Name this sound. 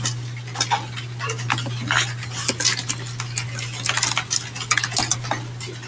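computer keyboard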